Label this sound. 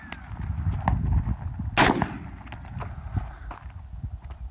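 rifle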